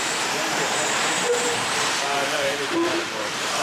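Electric short course RC trucks of the 13.5-turn brushless class racing on a dirt track: a steady hiss of tyres and high-pitched motor whine.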